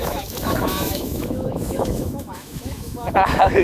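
Diesel engine of a rice-hauling tractor chugging steadily under load while the mud-stuck tractor is pulled free, with voices talking over it about a second in and again near the end.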